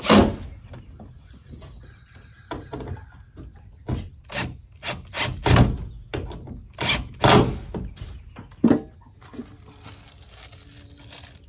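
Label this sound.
rooster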